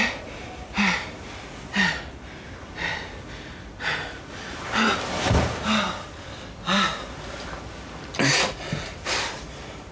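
A man gasping and groaning in short breaths, about one a second, in pain. There is a dull thump about five seconds in.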